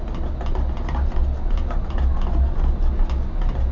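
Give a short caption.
Wire whisk beating a thick, waterless paste of gram flour and curd in a stainless steel bowl.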